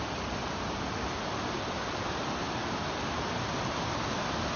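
Steady rush of whitewater rapids, the creek pouring and churning over a rock ledge, with no change in level.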